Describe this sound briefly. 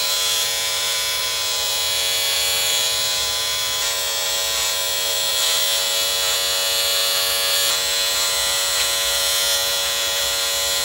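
Dr. Pen electric microneedling pen running with a steady motor buzz.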